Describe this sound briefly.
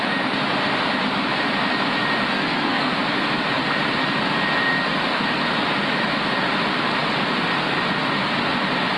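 Blow-dryer fans of an automatic rollover car wash running as the drying gantry passes over the car.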